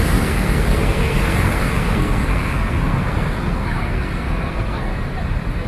Roosevelt Road, Taipei - Soundwalk
walking out of the MR and the noise street, Sony PCM D50 + Soundman OKM II
1 July 2013, ~22:00